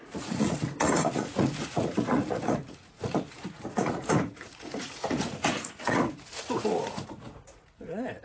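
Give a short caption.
Steel bar clamps being unscrewed and lifted off wooden boards, giving an irregular run of metallic clicks, rattles and wooden knocks.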